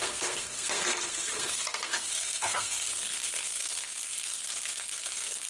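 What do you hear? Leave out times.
Fried rice sizzling in a nonstick wok while a wooden spatula stirs and tosses it: a steady hiss of frying broken by many quick scrapes and knocks of the spatula against the pan.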